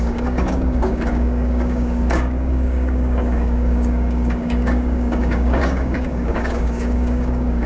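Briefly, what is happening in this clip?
Heavy-equipment engine running steadily at a constant pitch, with irregular knocks and clunks over it.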